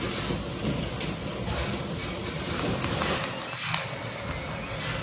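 Gas stove burner flame hissing steadily under a wire roasting grill, with a few light clicks of metal tongs on the grill.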